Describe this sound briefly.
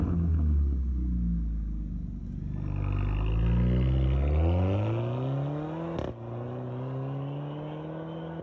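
Haval F7's turbocharged four-cylinder engine through a tuned exhaust.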